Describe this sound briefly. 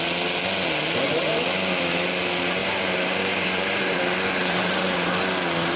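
Scania V8 truck engine running at full throttle under heavy load while pulling a weight-transfer sled.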